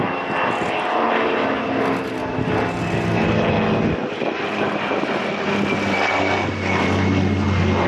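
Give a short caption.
Propeller-driven aerobatic aircraft's engine running overhead.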